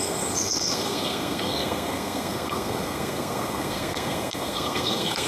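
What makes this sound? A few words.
songbird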